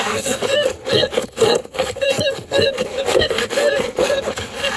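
Minelab Gold Monster metal detector giving short warbling chirps of ground chatter, the noise it makes at full manual sensitivity, with no clear target signal, as the small coil is swept over gravel. Scattered clicks sound along with it.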